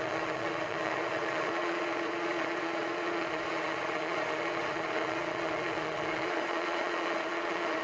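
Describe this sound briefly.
Milling machine spindle running with an end mill cutting a part, a steady machine sound with a strong held tone over the hiss of cutting.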